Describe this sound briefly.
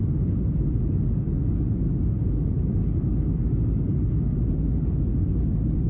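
Boeing 737-900's CFM56 jet engines and rolling noise heard from inside the cabin as a steady, loud, low rumble while the jet moves along the ground.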